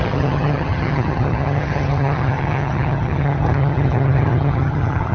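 Low, steady motor-vehicle hum over outdoor traffic noise; the hum steps up in pitch about halfway through.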